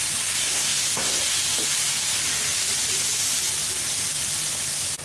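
Chopped onion, tomato and spice powders sizzling in oil in a frying pan while being stirred. The sizzle cuts off abruptly near the end.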